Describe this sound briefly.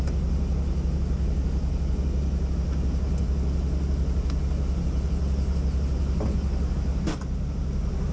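Helicopter's engine and rotor running steadily, a loud, even low drone.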